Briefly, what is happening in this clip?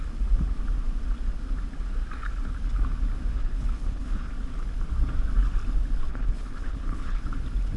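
Water rushing and lapping along the hull of a canoe under way, in uneven surges, over a steady deep wind rumble on the microphone.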